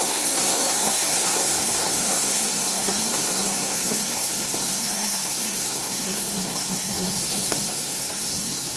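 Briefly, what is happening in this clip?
Steam hissing steadily from the open vent pipe of an aluminium stovetop pressure cooker, its weight removed to let the remaining pressure out before the lid is opened.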